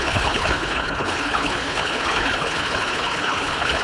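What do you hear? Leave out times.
Water in a shallow rock-lined ditch stream running steadily over stones and small step drops, a continuous splashing trickle.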